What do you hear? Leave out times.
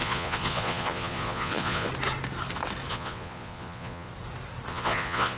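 Plastic fog-light bezel trim on a 2022 Toyota Corolla hatchback's front bumper being pried loose by hand: scattered clicks and scratchy plastic rubbing as the push tabs give.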